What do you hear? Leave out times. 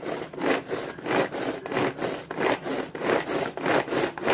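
Pigeon Handy Chopper, a manual pull-cord vegetable chopper, being pulled again and again so its three blades spin through onion pieces in the plastic bowl.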